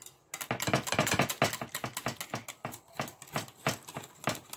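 Wire balloon whisk beating yogurt and cornstarch in a bowl, with a rapid run of clicks and scrapes as the wires strike the bowl. It starts about half a second in. The mix is being beaten until no lumps of starch remain.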